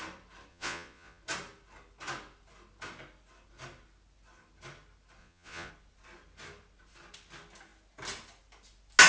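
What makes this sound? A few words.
tin snips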